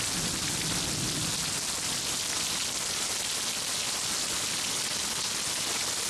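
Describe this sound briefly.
Heavy rain pouring down in a steady hiss.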